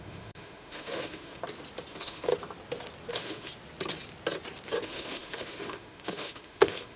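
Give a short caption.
Lumps of hardwood charcoal clinking and knocking against each other and the clay stove as they are stirred with tongs.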